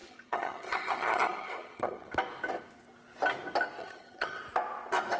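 Steel snow-plow mount bracket and its bolt hardware clanking and clinking against the truck frame as it is held up and fitted, in several separate bursts of metallic knocks with a brief ring.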